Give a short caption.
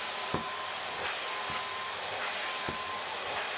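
Numatic Charles CVC370-2 canister vacuum cleaner with a 1000-watt motor running steadily, a rushing suction noise with a thin high whistle, while its floor tool is worked over carpet.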